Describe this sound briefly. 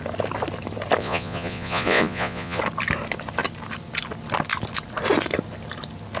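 A person eating spicy instant noodles and chewy rice cakes with melted cheese: irregular slurps of noodles and wet chewing.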